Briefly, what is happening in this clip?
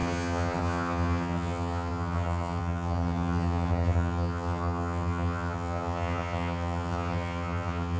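Steady low rumble of wind and rolling noise while riding a bicycle.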